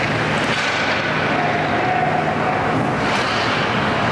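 Ice hockey rink ambience: a steady roar with a low hum under it, and skates scraping across the ice, one sharper scrape about three seconds in.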